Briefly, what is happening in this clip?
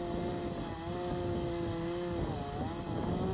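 Kawashima two-stroke chainsaw running at high revs while cutting through a log, its engine pitch sagging and recovering as the chain bites into the wood.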